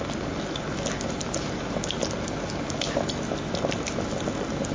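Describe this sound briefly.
Chicken and chestnut stew simmering gently in an enamelled cast-iron pot: a faint, steady low bubbling with scattered small pops and crackles.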